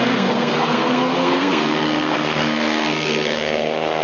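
Several racing quad bike (ATV) engines running together in a steady, overlapping drone, their pitch shifting as the riders work the throttles.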